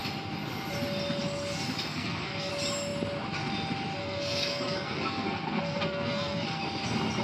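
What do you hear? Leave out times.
Passenger train coaches rolling steadily past through a level crossing, a continuous rumble of wheels on rail with repeated clacks over the rail joints. Over it, the crossing's warning alarm sounds a repeating two-tone chime.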